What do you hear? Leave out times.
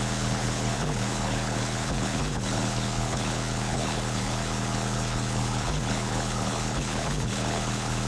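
Car audio subwoofer system, Rockford Fosgate, playing one sustained low bass tone at high level. It comes in suddenly and holds steady without a break.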